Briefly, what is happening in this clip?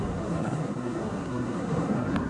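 Wind noise on the helmet microphone over the steady drone of a Yamaha MT-125's single-cylinder 125 cc engine at a cruise.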